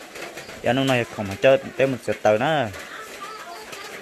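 A person talking in short phrases, with a quieter stretch near the end.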